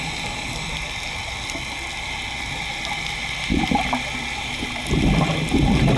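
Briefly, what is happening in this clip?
Scuba regulator exhalation heard underwater.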